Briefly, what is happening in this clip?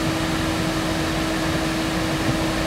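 Noctua NF-A14 iPPC-3000 140 mm industrial fan running steadily as a solder fume extractor, pulling air through its carbon filter. It makes a quiet, even airy hiss with a faint steady hum.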